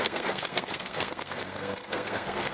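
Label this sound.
car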